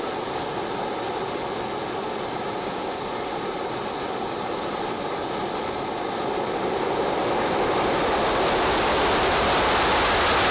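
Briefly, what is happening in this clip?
Small RC turbine jet engine whining steadily at low speed.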